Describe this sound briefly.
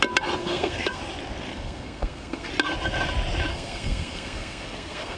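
Goat meat and masala being stirred with a metal ladle in a large metal pot, the ladle scraping and knocking against the pot at irregular moments over a steady sizzle as the meat fries dry without water.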